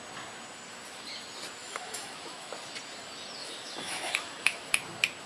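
Fingers snapping to call a dog: faint clicks from about one and a half seconds in, then three sharp snaps about a third of a second apart around four and a half seconds in.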